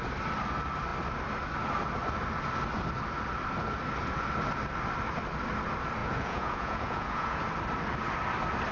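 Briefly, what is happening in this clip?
Steady road and wind noise of a car driving on a concrete bridge deck, heard from inside the car, with a thin high whine running through it that drifts slightly in pitch.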